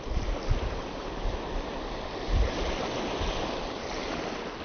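Small waves washing and breaking in shallow water at the shoreline, with wind buffeting the microphone in low thumps, strongest about two and a half seconds in.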